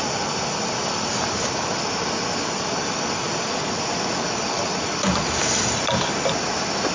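MSR WindBurner canister stove's gas burner hissing steadily as it heats a pot of water toward the boil, with two sharp metal clanks about five and five and a half seconds in as a stainless steel mug and a pour-over coffee dripper are handled and set down.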